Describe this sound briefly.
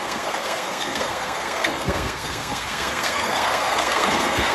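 Heavy downpour mixed with hail: a dense, steady rush of rain with the fine patter of hailstones striking hard surfaces.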